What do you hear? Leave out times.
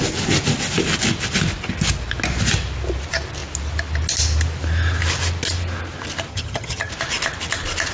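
Toothbrush scrubbing the frame of an H&R Model 922 .22 revolver during cleaning.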